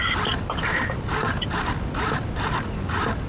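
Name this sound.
RC servo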